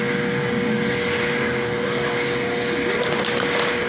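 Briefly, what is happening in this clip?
Aquarium pump running.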